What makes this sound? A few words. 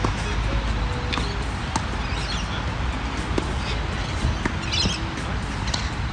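tennis racket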